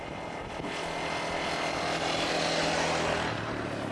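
Off-road vehicle engine running steadily while driving, its note dropping a little about three and a half seconds in.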